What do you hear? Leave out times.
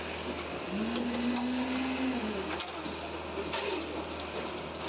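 Steady hum of running site machinery over the scrape and clatter of wet concrete being worked, with scattered knocks.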